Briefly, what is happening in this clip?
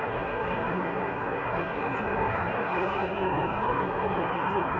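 Jet airliner engines running with a broad rush of noise and a thin high whine.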